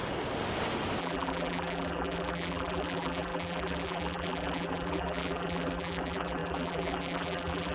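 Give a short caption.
Steady loud rush of wind and propeller noise picked up by the microphone of the onboard camera on an RC fixed-wing plane in flight, with a thin high steady whine under it.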